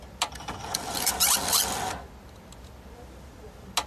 Sound effects > Other mechanisms, engines, machines
All sounds associated with a 35mm plastic microfilm scanner being loaded with microfilm, cranked, fast-forwarded and rewound. Actual research of vintage newspapers at a local library being performed for the recording.
35mm, archive, microscopic, screen, library, plastic, newspapers, light, microfilm, collection, documents, film, records, reading, scanner, images, optical, research, enlarge, books, reader